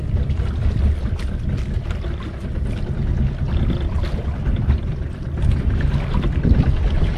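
Steady low rumble of a fishing boat at sea, with wind noise on the microphone and water sounds over it.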